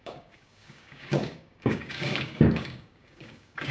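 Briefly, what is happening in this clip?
Hard plastic parts of a box fan being handled and knocked against each other and the work surface: scattered clicks, rattles and knocks.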